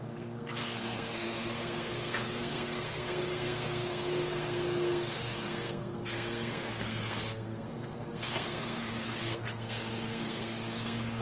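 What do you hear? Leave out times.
Compressed-air spray gun spraying clear coat: a steady hiss of air and atomised paint in long passes, broken by several short pauses where the trigger is released. A steady low hum runs underneath.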